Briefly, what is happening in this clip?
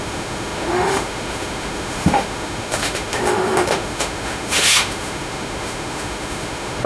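Young kittens in a cardboard nursery box: a couple of soft, short mews amid scattered scratches and rustles of small paws and claws on cardboard and bedding.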